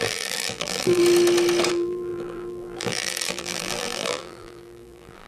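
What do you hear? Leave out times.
Rotary telephone dial being turned and let run back, again and again.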